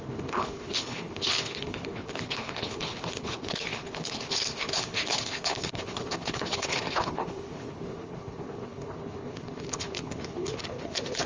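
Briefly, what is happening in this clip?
A chef's knife cutting through the crisp, oven-baked pastry-sheet crust of a mutabbaq in a metal baking pan. It gives dry, quick crackling and crunching in several runs, with short pauses between the cuts.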